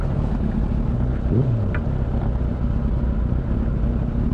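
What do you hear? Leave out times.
Motorcycle engine running while riding, heard from the bike itself.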